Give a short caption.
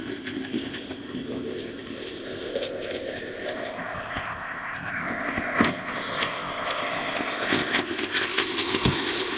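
HOn30 MiniTrains 0-4-0 model steam locomotive running on its track, its small electric motor whirring and the wheels rattling along, with occasional sharp clicks.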